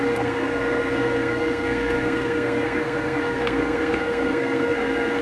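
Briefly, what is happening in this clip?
Steady electrical hum with one constant mid-pitched tone and a fainter higher one over a low hiss, and a few faint clicks scattered through it.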